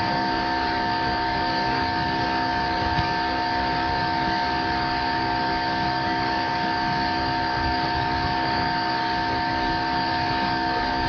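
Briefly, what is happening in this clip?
Steady electrical hum of several pitches over an even hiss, unchanging throughout: background noise picked up by a webcam's microphone.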